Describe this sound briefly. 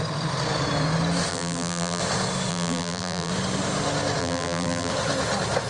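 Big engine of a pulling tractor or truck running steadily at a fairly constant pitch.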